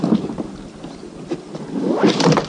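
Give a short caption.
Oars rowing an inflatable boat.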